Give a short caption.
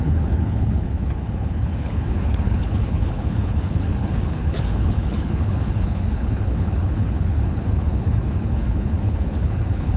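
Steady low rumble of an Airbus A380's Engine Alliance GP7200 engines and airflow, heard inside the cabin on final approach with the flaps extended.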